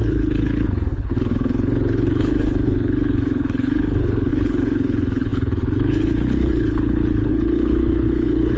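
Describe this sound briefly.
Single-cylinder four-stroke dirt bike engine running at a steady trail pace.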